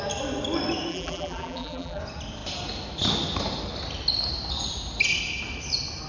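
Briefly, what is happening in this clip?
Basketball game in play: a basketball bouncing and thudding on a hard court floor, with players' voices calling out over it.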